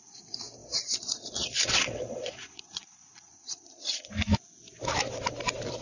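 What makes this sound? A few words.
slime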